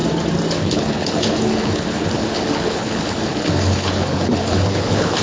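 Rain falling with a steady hiss and many scattered sharp drip taps. A low hum comes in about three and a half seconds in, and a single sharp click sounds shortly after.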